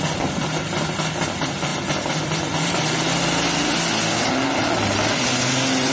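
Caterpillar diesel engines of two Peterbilt semi trucks at full throttle, launching side by side in a drag race and pulling away under load.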